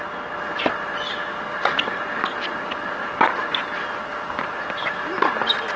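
Tennis rally on a hard court: a series of sharp knocks from racket strikes and ball bounces, a second or two apart, the loudest about halfway through.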